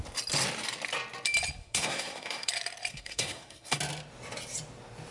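Ice cubes dropped into an empty drinking glass, clinking against the glass in a series of sharp clinks, some ringing briefly.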